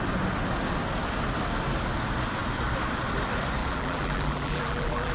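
Steady road traffic noise from cars and buses passing on the road. A faint steady tone joins about five seconds in.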